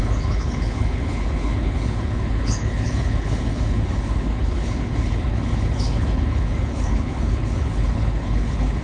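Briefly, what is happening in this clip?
Steady low rumble of the car carrier MV Serasi V's engines and machinery, heard aboard as the ship gets under way.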